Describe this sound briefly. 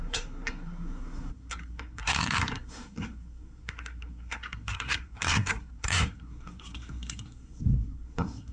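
Small metal chainsaw parts being handled and fitted by hand: light clicks throughout.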